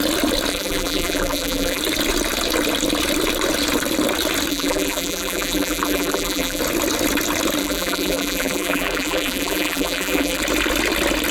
rudolstadt, castle ascent, fountain
At another historical street fountain, that in former times may provided drinking water for passengers. The sound of the floating water.
soundmap d - topographic field recordings and social ambiences
Rudolstadt, Germany, 6 October 2011, ~16:00